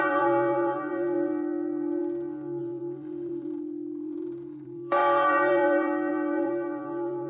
Rue du Doyen, Fruges, France - clocher de l'église de Fruges
Fruges (Pas-de-Calais)
Cloche de l'église - volée
France métropolitaine, France, 11 March